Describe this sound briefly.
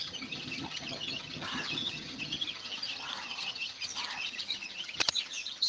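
A hen clucking among her chicks, which peep almost without pause.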